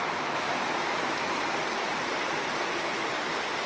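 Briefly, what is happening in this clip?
Heavy rain pouring down: a steady, unbroken rushing hiss of falling water that holds at one level throughout.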